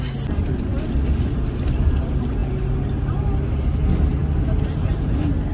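Inside a moving coach: steady low engine and road rumble as the bus drives along.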